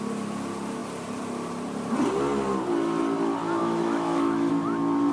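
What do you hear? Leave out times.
Motorboat engine running under way.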